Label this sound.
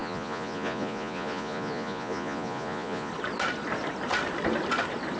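knocking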